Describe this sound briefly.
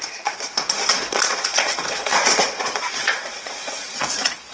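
A stapled cardboard box being pried open and its lid worked off, with cardboard scraping and rustling and many irregular clicks and knocks.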